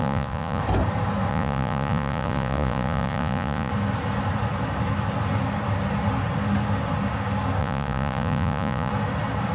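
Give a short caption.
A steady mechanical hum runs throughout.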